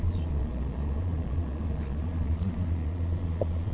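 Car driving, with the steady low rumble of engine and road noise heard from inside the cabin.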